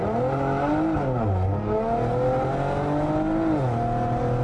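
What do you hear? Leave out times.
Modified Infiniti Q50, with catless downpipes and a custom exhaust, accelerating flat out from a standstill, heard from inside the cabin.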